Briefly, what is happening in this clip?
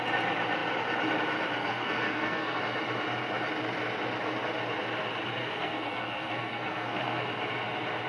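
Plastic strand pelletizer running steadily, its electric motor humming as the cutter chops extruded plastic strands into pellets.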